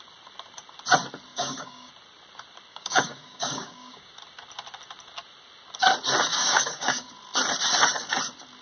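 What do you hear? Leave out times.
Small hobby servo motors of a four-legged walking robot whirring and rattling in bursts.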